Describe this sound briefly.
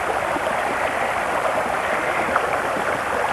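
Creek water running and babbling.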